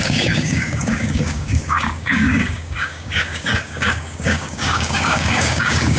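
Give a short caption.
Galgos (Spanish greyhounds) galloping on grass: irregular thuds of their paws hitting the turf.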